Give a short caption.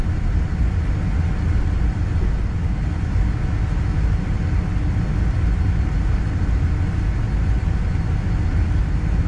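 Steady airliner cabin noise inside a Boeing 787-9: a constant low rumble of engines and airflow with a faint steady whine above it, unchanging throughout.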